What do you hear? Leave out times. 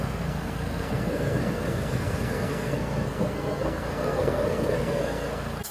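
Engine of a high-pressure drain jetter running steadily.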